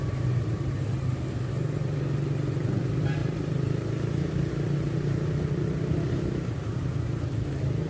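Motorcycle engine running steadily at low road speed, heard from the bike itself, with road and traffic noise around it.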